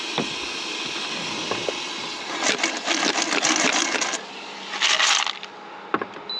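Pipi shells clattering and rattling in a frying pan on an induction cooktop as the pan is handled, with scattered clicks first and a dense run of rattles in the middle. About four and a half seconds in there is a short burst of steam hiss as the lid comes off the steaming shells.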